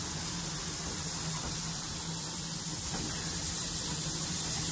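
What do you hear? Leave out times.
Saddle-tank steam locomotive running along the line, heard from on board: a steady hiss and rumble.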